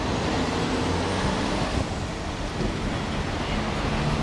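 Busy downtown street traffic: a steady low hum of idling engines from vehicles stopped at the intersection, over the general roar of city traffic.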